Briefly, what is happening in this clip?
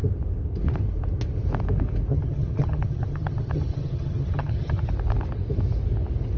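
Low, steady road rumble heard inside a vehicle's cabin as it drives slowly over a wet dirt road, with scattered small clicks and ticks throughout.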